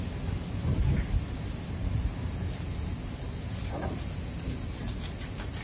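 Steady high-pitched chorus of crickets, with a few faint low knocks about a second in.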